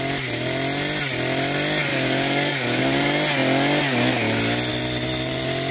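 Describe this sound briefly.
Two-stroke chainsaw running while cutting through a log, its engine pitch repeatedly sagging and climbing as it works in the wood.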